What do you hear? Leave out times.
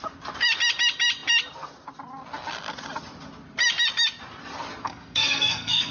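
Red-breasted parakeet calling.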